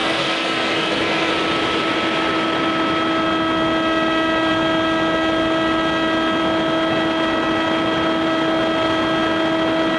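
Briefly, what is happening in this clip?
Small RC foam plane's motor and propeller whining steadily, picked up by a camera on the plane's nose, with a rush of wind over the microphone.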